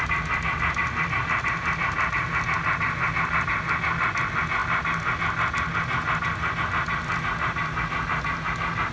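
HO-scale model steam locomotive running along the track, giving a steady rhythmic chuff of about three to four beats a second over a low running hum.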